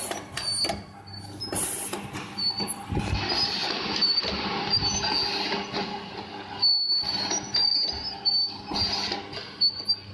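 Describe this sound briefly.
Small vertical sachet packing machine (HTL-400) running.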